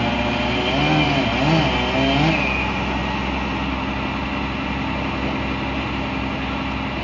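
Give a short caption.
Truck engine running.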